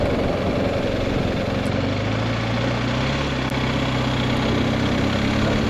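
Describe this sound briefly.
Motorcycle engine running at low speed as the bike rolls slowly, heard from the rider's seat over steady road and air noise.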